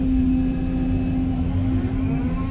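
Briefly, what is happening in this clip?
Volvo excavator's diesel engine running steadily under load, heard from inside the cab, with a hydraulic whine that rises and falls a few times as the boom swings, digs and dumps.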